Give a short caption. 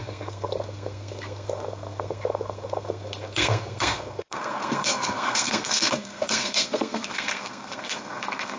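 Thick ajvar sauce simmering in a stainless steel pot: faint, irregular pops of bubbles bursting through the thick purée, with the odd click of the metal ladle against the pot.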